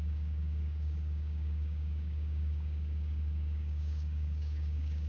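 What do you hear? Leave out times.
A steady, low-pitched engine hum running at an unchanging speed.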